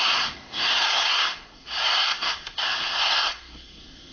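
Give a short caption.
Static hiss from the Steepletone radio's FM receiver, tuned between stations, playing through its small speaker.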